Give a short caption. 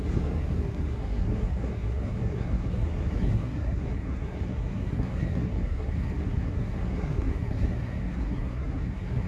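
Steady road and wind noise of a car moving at speed.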